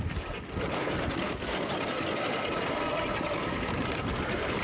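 Electric dirt bike riding over rocky ground in strong wind: wind buffets the microphone, with the faint steady whine of the hub-less electric drive motor under load and a single knock about a second in.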